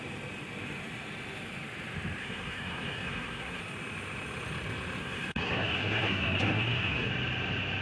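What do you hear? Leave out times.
Road traffic: car and truck engines running and passing close by, swelling and fading, with the sound changing abruptly several times.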